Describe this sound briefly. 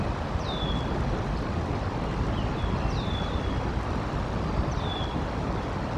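Gusty wind buffeting the microphone over a steady rush of rain and flowing water.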